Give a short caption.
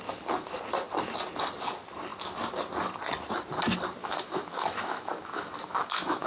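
Close-miked chewing and lip smacking of a man eating spicy beef and chicken intestines with rice by hand. It is a steady run of short smacking clicks throughout.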